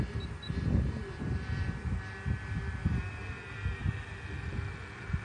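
A SPAD Debonaire 46 RC model airplane's engine drones high and distant overhead, its pitch sagging a little through the middle. Wind rumbles and buffets on the microphone, louder than the engine.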